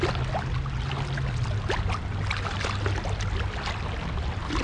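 River water flowing over a shallow riffle: a steady rush with many small splashes and trickles, and a low rumble underneath.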